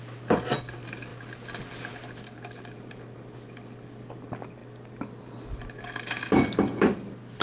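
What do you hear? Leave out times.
Handling noise of jute twine being wound around a cut-off plastic pill bottle top.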